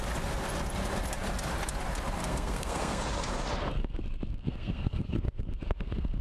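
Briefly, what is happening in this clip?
Intake and engine sound of a 2001 Chevrolet Blazer's 4.3-litre V6, fitted with a Spectre aftermarket intake. It is revved.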